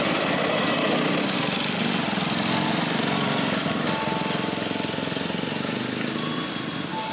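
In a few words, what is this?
train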